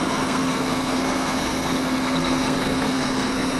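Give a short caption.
Sinotruk Howo Max tractor head's diesel engine idling steadily, heard from inside the cab as an even hum.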